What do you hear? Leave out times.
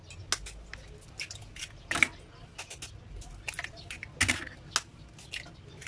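Eggs being cracked into a bowl, with scattered taps and clicks of shell.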